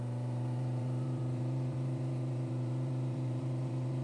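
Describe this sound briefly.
Twin-turbo Audi R8 V10 on a hub dyno, making its first pull on 10 psi of boost.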